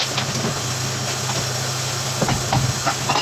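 Scattered light knocks and clicks from someone handling things at a kitchen pantry and its door, a single one early and a quick run of them in the last second and a half, over a steady hiss and low hum.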